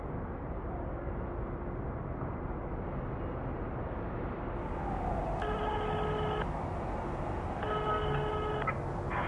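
Steady low hiss, then two telephone ringing tones about a second long each, a little over a second apart, like a call ringing out on the line, with a short rustle near the end.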